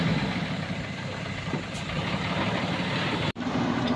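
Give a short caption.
Heavy earthmoving machinery's diesel engines running and working steadily.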